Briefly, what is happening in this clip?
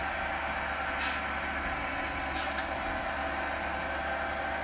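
Truck-mounted VSOS1 ditch-milling machine at work, its engine and spinning milling wheel making a steady whining drone.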